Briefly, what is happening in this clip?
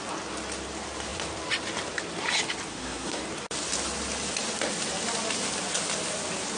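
Sturgeon kebabs on metal skewers sizzling over hot charcoal, a steady hiss with scattered sharp pops and crackles.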